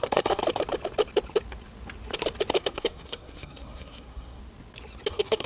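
Motive Products Power Bleeder hand pump being worked in quick strokes, pressurising the bleeder tank to 10 PSI for a brake bleed. The strokes come in three runs with short pauses between.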